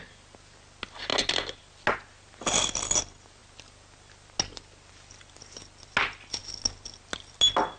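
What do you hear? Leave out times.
Glass pharmacy jars of vitamin pills being handled: short clinks, clicks and rattles as jars are picked up, opened and set down on the table and pills are shaken out, in irregular bursts with pauses between.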